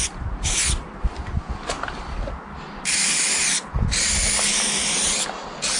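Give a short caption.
Aerosol spray can of chrome paint hissing as it fills in the letters of a graffiti piece.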